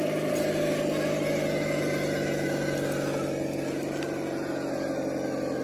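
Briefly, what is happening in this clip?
Engine sound simulator on a Redcat Ascent RC rock crawler playing a simulated truck engine through its speaker.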